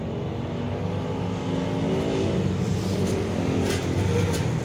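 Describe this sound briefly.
A motor vehicle's engine running, steady throughout.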